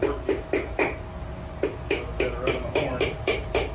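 Rapid hand-hammer blows on hot steel over an anvil, about four a second, with a pause of about a second near the start before the blows resume. The hammering is flaring out the end of a thick steel candle-holder cup on a flaring tool made from a lug wrench.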